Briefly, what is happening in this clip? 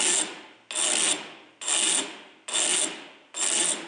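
Hand file rasping on the hardened steel tip of a broken screwdriver clamped in a vise, reshaping the damaged tip.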